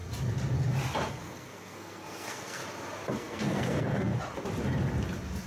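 Handling noise of a boxed doll set, a cardboard box with a plastic window, being picked up and moved: a sharp knock about a second in, then louder bumping and scraping of the packaging from about three seconds in.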